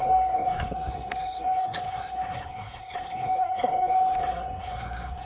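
Vermeer Verifier G3 utility locator receiver sounding one steady, unbroken tone as it is swept along a buried power line in power mode. A few faint footsteps crunch on gravel under it.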